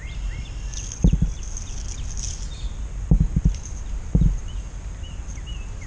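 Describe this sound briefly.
Outdoor ambience on a breezy pond bank.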